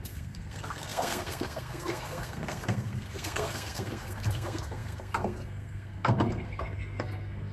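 Water sloshing and trickling in an ice-filled galvanized stock tank, with scattered knocks from handling, the loudest a little past the middle.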